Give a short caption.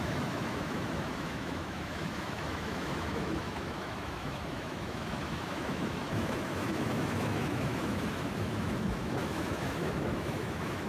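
Ocean surf surging and breaking into a narrow channel between rocks.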